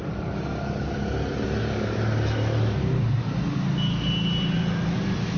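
Steady low rumble of motor vehicle engines, swelling slightly in the middle, with a short high-pitched tone about three and a half seconds in.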